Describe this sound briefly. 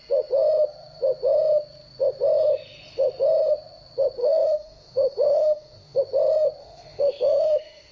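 Spotted dove cooing.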